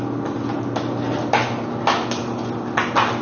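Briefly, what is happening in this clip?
Irregular light taps and knocks of hands and small objects on a tabletop, about a dozen, some with a brief ring.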